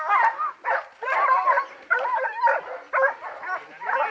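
Boar-hunting dogs barking and yelping in quick repeated calls, about two a second, as they are let off the leash.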